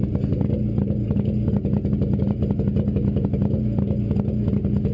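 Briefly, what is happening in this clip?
Rally car engine running loud and close at a steady pitch.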